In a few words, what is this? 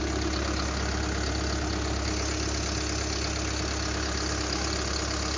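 diesel engine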